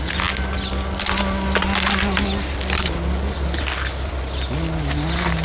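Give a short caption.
A man humming a few low, held notes in two short phrases, with a few light clicks and knocks around them.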